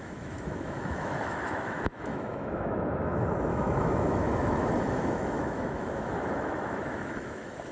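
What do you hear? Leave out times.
Sea waves breaking on a pebble beach, the surf surging up over the stones and washing back.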